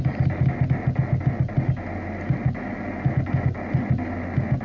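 Sangean HDR-15 clock radio's speaker giving AM static and buzz as it is tuned up the band one channel at a time. The sound drops out briefly at each step, about three times a second, with the steps spacing out a little toward the end.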